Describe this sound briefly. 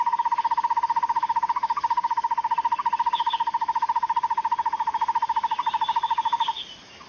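Takur bukit barbet calling.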